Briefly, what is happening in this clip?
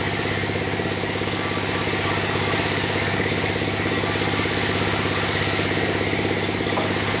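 Large log bandsaw mill running with a steady, engine-like drone while logs are sawn into beams.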